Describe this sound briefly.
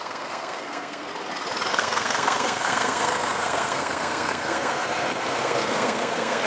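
Class 205 'Thumper' diesel-electric multiple unit's English Electric diesel engine throbbing as the train pulls away.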